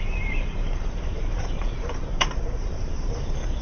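Outdoor background noise: a steady low rumble with a few faint bird chirps in the first half-second, and one sharp click about two and a half seconds in.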